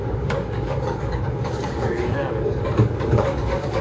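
Nieco chain broiler running with its gas burners lit and the conveyor chains turning on a replaced drive motor and chain: a steady low rumble with the steel chains clicking and clanking now and then, one sharper knock about three seconds in.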